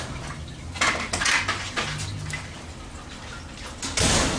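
A few short rustling, brushing noises, the loudest near the end, with no meowing.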